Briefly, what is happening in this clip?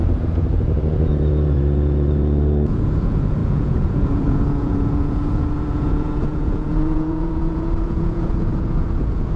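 Kawasaki Z800's inline-four engine on the move, its pitch climbing under throttle and dropping back at each gear change, several times over.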